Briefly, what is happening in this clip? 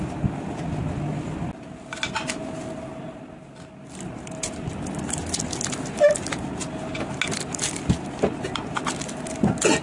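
Plastic candy wrapper crinkling and tearing as it is unwrapped by hand: a run of sharp crackles and clicks.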